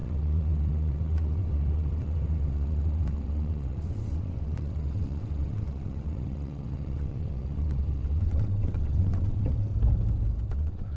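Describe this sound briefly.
A car's engine and tyres heard from inside the cabin while driving up a paved driveway.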